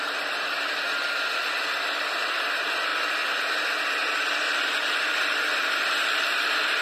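Yanmar rice combine harvester running in the field, heard as a steady hissing mechanical din with no distinct engine beat, growing slightly louder.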